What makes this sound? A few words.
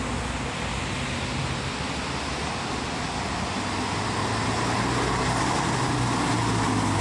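car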